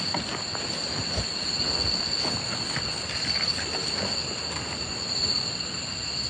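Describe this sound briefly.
Steady chorus of night insects such as crickets, a constant high-pitched trilling, with scattered soft clicks and rustles, typical of steps on dry leaf litter.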